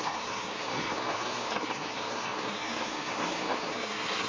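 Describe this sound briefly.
A 5-litre water bottle washing, filling and seaming machine running: a steady mechanical din.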